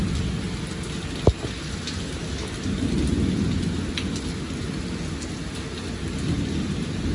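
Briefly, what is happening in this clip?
Heavy rain pouring steadily during a thunderstorm.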